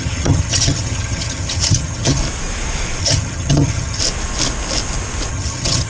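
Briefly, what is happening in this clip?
MoYu Meilong 10x10x10 M cube being turned one-handed while its centers are built: irregular clicks and clacks of the plastic slices.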